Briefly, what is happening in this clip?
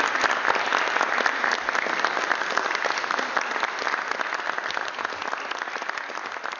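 Audience applauding.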